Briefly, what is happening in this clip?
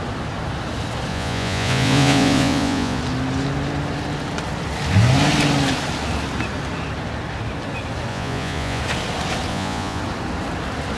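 Cars passing one after another close by on a wet road: tyre hiss on the wet pavement swells and fades as each goes by, with their engines running.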